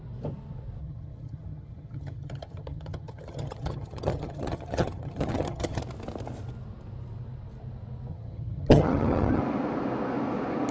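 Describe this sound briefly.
Crinkling and rustling of a large paper shopping bag being set down on a car's back seat, with small knocks.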